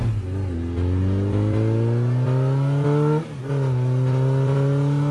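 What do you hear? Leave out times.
Motorcycle engine accelerating up through the gears.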